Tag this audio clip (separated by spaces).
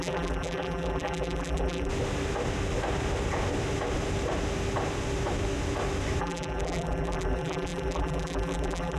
wind field-recording machine hammer ambience